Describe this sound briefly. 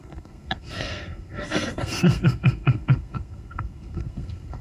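A person's stifled laughter.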